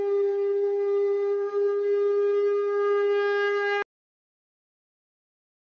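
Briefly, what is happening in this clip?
Conch shell (shankh) blown in two long, steady blasts, as at the close of an aarti.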